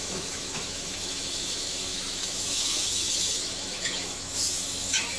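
Hot oil sizzling in a wok as eggs go in and fry, the hiss swelling in the middle. A metal spatula clinks and scrapes against the wok a few times near the end.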